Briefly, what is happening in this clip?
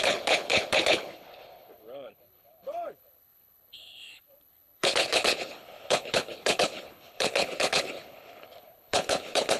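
Rapid-fire pistol shots from a custom Open-division race gun: about a dozen quick strings of several shots each, fired in fast succession, separated by short pauses.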